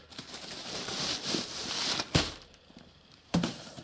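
Plastic packaging on cricket batting pads rustling and crinkling as the pads are shifted about in a cardboard box. Two dull knocks come about two and a half and three and a half seconds in, with quieter rustling between them.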